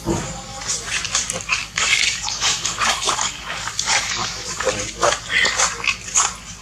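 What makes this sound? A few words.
macaque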